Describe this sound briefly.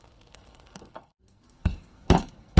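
A cleaver striking garlic cloves on a wooden chopping block.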